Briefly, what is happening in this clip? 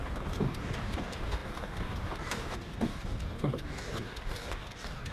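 Steady low rumble of a running vehicle, with scattered crackles and a few short falling tones over it.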